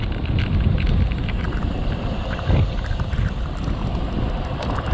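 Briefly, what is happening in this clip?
Wind rushing over the camera microphone as a road bike rolls along asphalt, with the low hum of the tyres on the road and a few small clicks and rattles from the bike.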